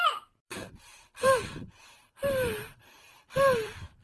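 A person's voice giving three breathy gasps, about a second apart, each falling in pitch.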